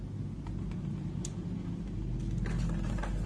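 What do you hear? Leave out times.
Steady low background hum with a few faint, light clicks scattered through it.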